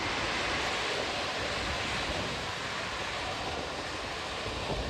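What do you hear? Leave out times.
Passenger train rolling past on the rails, a steady rumble and hiss of wheels and coaches with a few short knocks, mixed with wind buffeting the microphone.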